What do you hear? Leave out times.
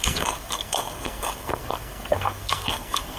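Crisp deep-fried chicharon bulaklak (pork mesentery) being bitten and chewed.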